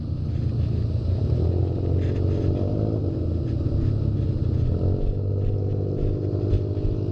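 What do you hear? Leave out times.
Off-road buggy engine running under way.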